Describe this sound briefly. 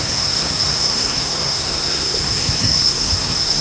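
A steady, high-pitched insect trill in the background, with several sharp clicks scattered through it.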